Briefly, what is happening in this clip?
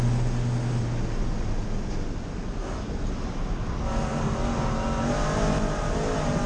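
Supercharged Subaru BRZ's flat-four engine driven hard on a race track, heard from inside the cabin.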